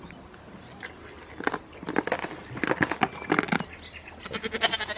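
A goat bleating near the end, after a couple of seconds of short knocks and scuffles close by.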